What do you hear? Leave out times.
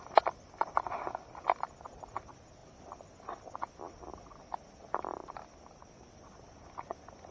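Walking through tall grass and brush.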